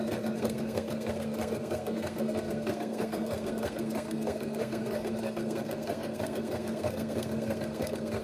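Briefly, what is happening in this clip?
Singer sewing machine running steadily at speed while free-motion stitching with a closed-toe darning foot, its motor hum and needle stroke even throughout.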